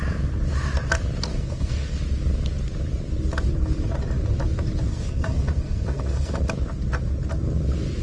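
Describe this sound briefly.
Domestic cat purring steadily while being stroked.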